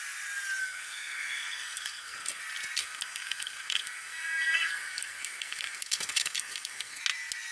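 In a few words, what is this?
molding flask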